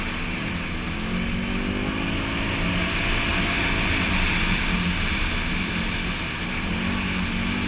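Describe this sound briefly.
Off-road vehicle's engine accelerating hard, its pitch climbing and dropping back several times as it shifts up through the gears. A constant rush of wind noise on the microphone runs underneath.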